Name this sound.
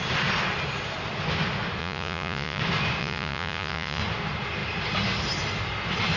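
freight train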